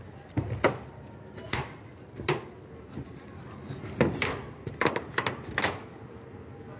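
Footsteps on corrugated metal roofing sheets: a series of irregular sharp knocks, coming faster a little past the middle.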